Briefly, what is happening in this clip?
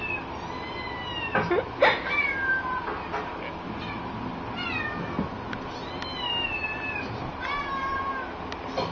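Cat meowing.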